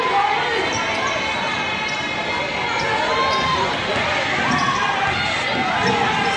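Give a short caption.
A basketball bouncing on a hardwood gym floor during play, with chatter from the crowd in the stands, in a large echoing gymnasium.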